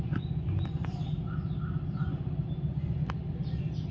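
Small birds chirping over and over in short falling calls, over a steady low rumble of background noise, with a few faint clicks.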